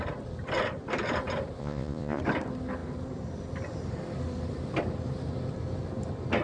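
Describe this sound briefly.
Hyundai crawler excavator's diesel engine running steadily under load with a steady whine. About a dozen sharp knocks and cracks come at irregular intervals.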